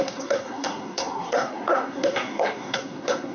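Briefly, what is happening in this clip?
Wooden pestle pounding in a mortar to make papaya salad.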